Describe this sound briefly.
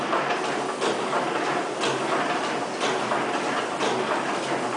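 SKY-201A fully automatic rope-tipping machine running.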